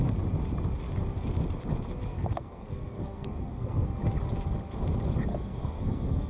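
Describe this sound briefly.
Wind buffeting the microphone.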